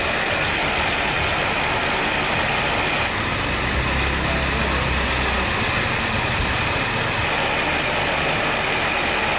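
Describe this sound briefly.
A steady motor-like drone with a constant high whine and a hiss underneath, with uneven low rumbles.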